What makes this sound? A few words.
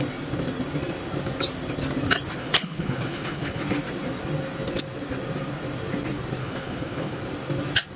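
kitchen utensils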